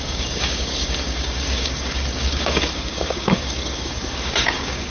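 Calabash squash and eddoes curry sizzling steadily in a pan over a wood fire, with three sharp clicks or knocks in the second half.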